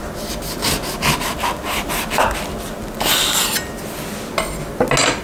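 A lemon rolled and pressed under the hand on a bamboo cutting board to loosen its juice: a run of quick rubbing strokes on the wood, a sharp knock about two and a half seconds in, a short rasp, then louder knocks on the board near the end.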